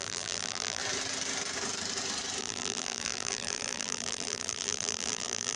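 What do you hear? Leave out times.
Motor-driven oil-flushing pump running steadily with a dense rattling hum, circulating flushing oil through a diesel engine.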